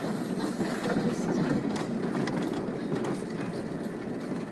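Working replica of Stephenson's Rocket steam locomotive and its vintage wagon rolling past on the track, with scattered clicks from the wheels on the rails.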